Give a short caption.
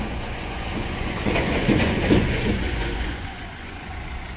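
Heavy diesel trucks, a fire engine among them, driving past and accelerating through a junction.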